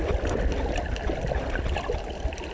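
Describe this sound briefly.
Muffled underwater sound heard through a GoPro's waterproof housing: water moving and bubbling around the camera with a low rumble, and a few sharp knocks.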